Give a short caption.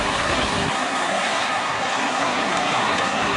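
Twelve-wheel dump truck's diesel engine running while its hydraulic hoist tips the loaded bed.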